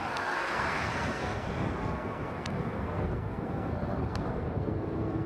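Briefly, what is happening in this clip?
Jet airliner engines running over a broad rushing noise.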